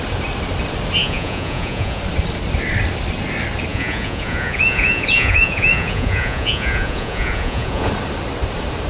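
Small birds calling with scattered short chirps and whistles over steady low background noise, including a quick run of five short, evenly repeated notes about four and a half seconds in.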